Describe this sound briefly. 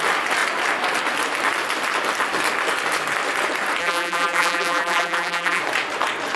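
Large football-stadium crowd clapping.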